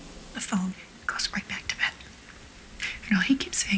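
Hushed, whispered dialogue in short broken phrases, with strong hissing consonants and a pause of about a second in the middle.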